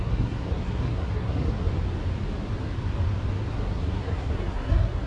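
Late-1960s Ford Mustang idling, heard at the exhaust tip as a steady low rumble under a constant hiss, with a brief swell about four and a half seconds in.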